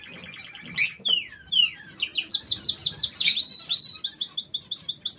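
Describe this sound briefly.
Birds of a mixed lovebird and quail aviary chirping and calling over one another.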